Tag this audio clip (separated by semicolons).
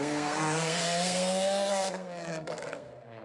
gear; racing; automobile; moving; fast; vehicle; race; engine; driving; race-car; vroom; car; accelerating; speeding; motor; revving; drive; screeching; tires